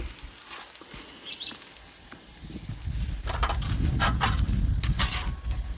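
Sliced meat sizzling on a non-stick Korean BBQ grill pan over a portable butane gas stove, with tongs clicking against the pan several times and a low rumble underneath, from about three seconds in. Before that a bird chirps briefly.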